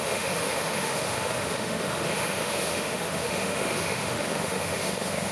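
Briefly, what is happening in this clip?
AgustaWestland AW189 helicopter running on the ground with its main rotor turning, before lift-off.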